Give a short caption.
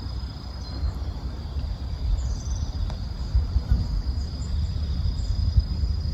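Insects droning in one steady high-pitched buzz, with a few faint short chirps and an uneven low rumble underneath.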